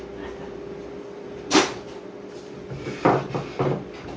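A few sharp knocks and clicks from handling tools and the board on the workbench, the loudest a little under two seconds in and a quick cluster near the end, over the steady hum of an air fryer running in the room.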